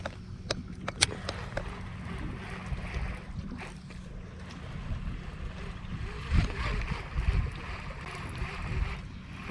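Wind rumbling on the microphone over small waves lapping at a kayak, with a few sharp clicks near the start from handling fishing gear.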